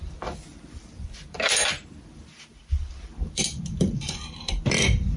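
A handful of separate light clinks and taps from a tall glass of ice as garnish wheels are set on its rim and a metal straw is put into the drink, the sharpest clink about one and a half seconds in.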